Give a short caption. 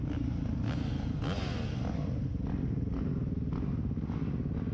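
Dirt bike engine heard from the rider's seat, its pitch rising and falling over and over as the rider works the throttle.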